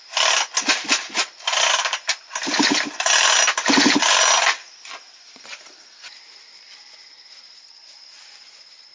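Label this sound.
hand tools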